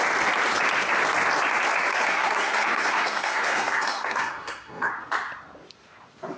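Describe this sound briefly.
Audience applauding, dense and steady.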